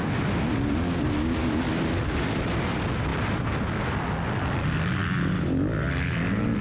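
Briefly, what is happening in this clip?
MX2-class motocross bike's engine racing on a dirt track, heard from the rider's helmet camera: its pitch rises and falls again and again as the rider opens and closes the throttle through the corners and straights, with wind rushing over the microphone.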